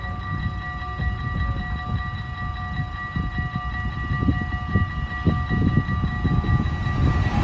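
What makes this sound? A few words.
crossing bell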